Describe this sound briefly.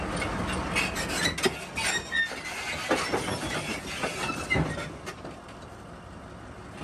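Cat D11R crawler bulldozer's diesel engine running with its steel tracks clanking and squealing.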